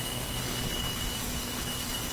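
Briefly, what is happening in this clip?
Steady low electrical hum with a thin, faint high-pitched whine above it, under uneven faint background noise.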